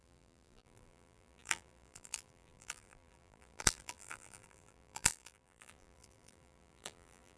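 A handheld craft paper punch snapping through paper: about seven sharp clicks at uneven intervals, the loudest two about four and five seconds in, with faint paper rustling between them.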